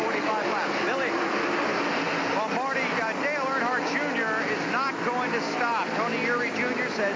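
Engines of NASCAR Busch Grand National stock cars, V8s, droning steadily as the cars race around the oval, under a broadcast commentator's voice.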